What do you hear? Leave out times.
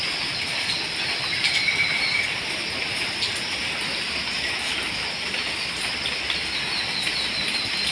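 Background ambience.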